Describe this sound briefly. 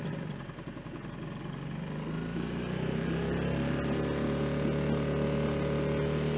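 Tohatsu Sail Pro 6 four-stroke outboard motor running just after a cold start.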